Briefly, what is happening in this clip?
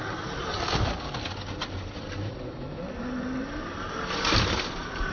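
Traxxas TRX-4 RC crawler's electric motor and gearbox whining as it crawls.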